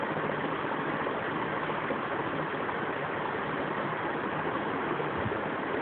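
Steady, even background noise: a constant hiss with a faint low hum, no distinct events.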